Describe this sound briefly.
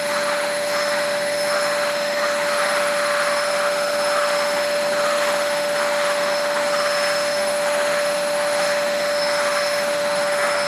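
Vacuum cleaner running steadily with a constant whine from its motor, its brush nozzle being drawn over a cat's fur.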